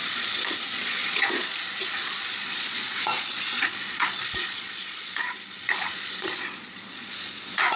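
Metal spoon stirring and scraping a curry in an aluminium pressure cooker, with irregular clicks of the spoon against the pot. Over this sits the hiss of the masala frying in oil, which dies down in the second half as water is poured in.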